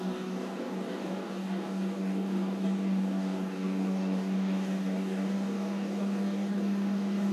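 Heavy diesel mining machinery running with a steady, even drone that grows a little louder about two seconds in.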